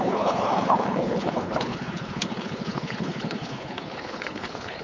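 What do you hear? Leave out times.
Honda Unicorn motorcycle's single-cylinder engine running as the bike rolls along a dirt track, with wind on the microphone.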